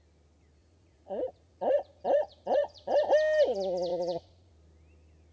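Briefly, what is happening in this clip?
Barred owl hooting.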